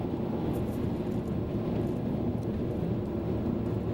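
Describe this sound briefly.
A car driving at motorway speed, heard from inside the cabin: a steady low rumble of engine, tyres and wind with an even hum.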